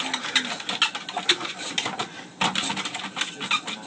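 An English bulldog's claws and paws tapping on a treadmill belt as it walks, in quick, irregular clicks.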